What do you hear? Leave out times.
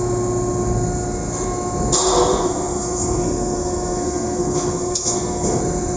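Steady hum of running electrical machinery, with several steady tones over a low rumble.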